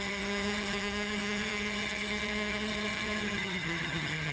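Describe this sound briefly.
Club 100 TKM 115cc two-stroke kart engine at racing speed, heard from onboard the kart.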